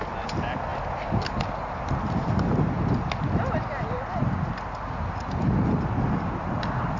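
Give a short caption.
Wind buffeting the microphone as a gusty low rumble, with scattered sharp clacks of rattan swords striking shields and armour.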